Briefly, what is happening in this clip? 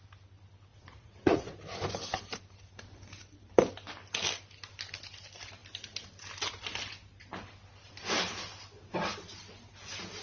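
Packaging being handled.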